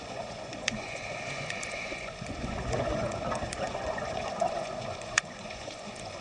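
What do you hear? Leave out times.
Scuba diver breathing through a regulator underwater.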